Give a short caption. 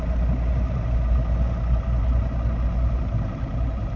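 Powerboat engines running: a steady low engine drone.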